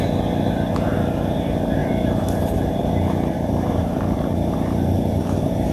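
A steady, low outdoor rumble with no distinct events.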